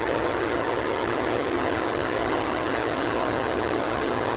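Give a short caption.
600 hp Challenger MT875E track tractor running steadily under load as it pulls a WISHEK disc through tall, thick weeds.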